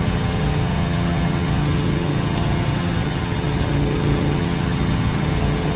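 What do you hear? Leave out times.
Steady electrical mains hum, a stack of constant tones with a light hiss of static and no other sound.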